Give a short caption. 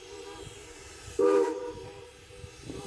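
Crosby three-chime steam whistle on Mogul steam locomotive No. 89 blown as a 'ghost whistle', a moaning chord that bends in pitch as it opens. Three blasts.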